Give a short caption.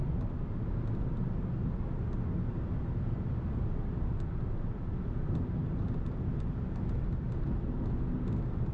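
Audi A3 cruising at highway speed: steady road and engine noise, a dense low rumble with a faint hum, and a few faint ticks.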